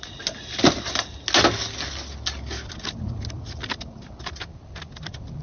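Tree-stand straps with metal buckles jangling and clinking as they are handled: two sharp clacks about one and one and a half seconds in, the second the loudest, then a run of small clicks and rustles.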